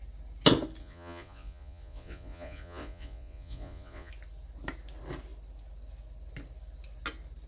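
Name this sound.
fork and bowl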